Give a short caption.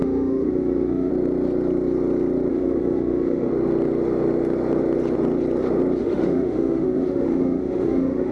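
Coleman CT200U mini bike's single-cylinder four-stroke engine running while it is ridden over snow and slush.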